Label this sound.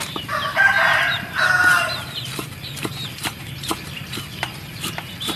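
rooster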